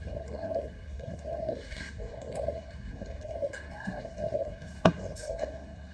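Doves cooing over and over in short repeated phrases, with one sharp knock about five seconds in.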